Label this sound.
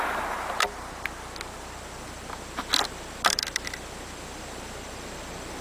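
rifle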